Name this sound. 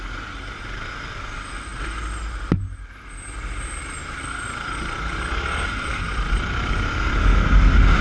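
motorcycle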